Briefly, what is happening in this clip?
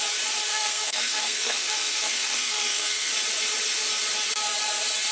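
Electric angle grinder with a sanding disc, running steadily as it sands the edge of a wooden ring.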